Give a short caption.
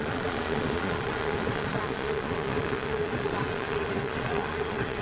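25T passenger coaches of a train hauled by an SS8 electric locomotive rolling past on the rails: a steady, even run of wheel and rail noise with a held tone underneath.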